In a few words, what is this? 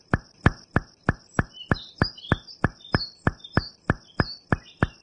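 nature ambience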